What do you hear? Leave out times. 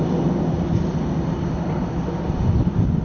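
Steady low rumble of an approaching train's diesel locomotives, heard from out of sight.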